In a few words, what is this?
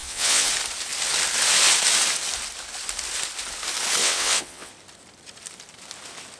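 dry leaves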